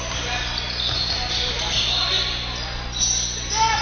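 A basketball being dribbled on a hardwood gym court, with indistinct voices of players and crowd in the background.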